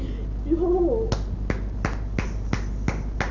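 A run of sharp hand claps, about three a second, starting a little over half a second in.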